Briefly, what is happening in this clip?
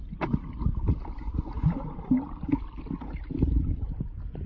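Water heard through a submerged microphone: muffled, low gurgling and bubbling, with many scattered knocks and clicks, as a dog swims and dives close by underwater.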